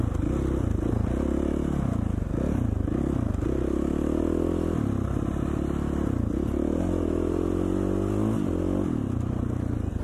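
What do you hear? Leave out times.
KTM 450 dirt bike's single-cylinder four-stroke engine under way, revving up and dropping back again and again with throttle changes.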